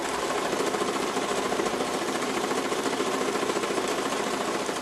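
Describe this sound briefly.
Home sewing machine stitching at a steady, fast speed, with a rapid even needle rhythm.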